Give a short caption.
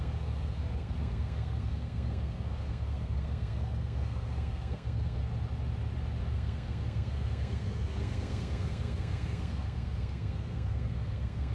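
Steady low engine and road rumble heard from inside a moving vehicle.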